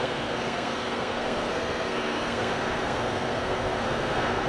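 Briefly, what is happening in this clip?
Airbus A350-900 airliner's Rolls-Royce Trent XWB turbofans on final approach, through touchdown and the landing roll.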